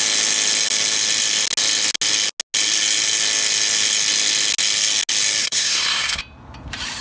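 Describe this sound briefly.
Cordless impact driver hammering on the 32 mm front drive shaft nut of a 2012 Chevy Volt to loosen and remove it. It starts with a couple of short bursts.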